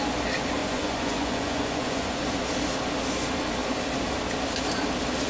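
Heavy cardstock being handled and pressed flat by hand: two brief papery swishes about two and a half seconds in and a couple of light clicks near the end, over a steady background hum.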